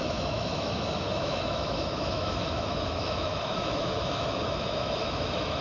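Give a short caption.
Two F-35 fighters' F135 turbofan engines running on the ground, a loud steady jet whine with several high tones over a deep rumble.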